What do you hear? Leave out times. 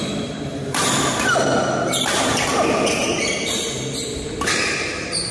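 Badminton rally: a string of sharp racket-on-shuttlecock hits, echoing in a large hall.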